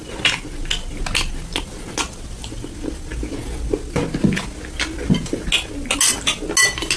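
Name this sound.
spoon and bowl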